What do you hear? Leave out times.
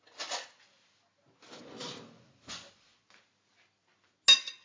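A ceramic bowl shifted about on a glass cooktop, with several soft scrapes and knocks.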